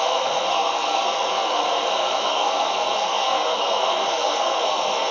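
Primus EtaPower MF stove burner running on canister gas, a steady loud hiss as it heats a pot of water toward the boil.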